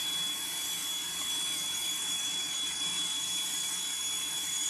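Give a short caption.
Loud, steady hiss with a thin high whine through it, in two long stretches that start and stop abruptly, separated by short breaks of complete silence.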